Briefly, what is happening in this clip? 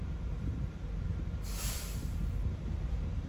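Sunwin SWB6127EV electric bus running, heard from on board: a steady low rumble of road and drivetrain noise.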